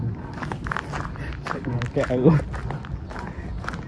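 Footsteps of a person walking on stone paving, with a short bit of voice a little past two seconds in.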